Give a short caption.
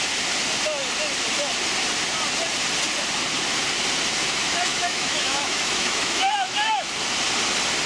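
Ready-mix concrete truck discharging wet concrete down its chute.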